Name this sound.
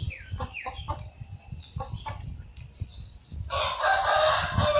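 rooster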